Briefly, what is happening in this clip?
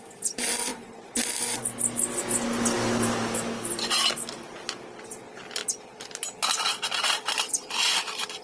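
Motorcycle roller chain and pliers clinking and scraping against a steel plate as the chain is handled into place, in many short irregular clicks.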